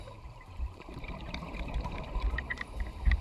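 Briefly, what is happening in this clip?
Underwater sound through a camera housing: a low, muffled water noise with faint clicks.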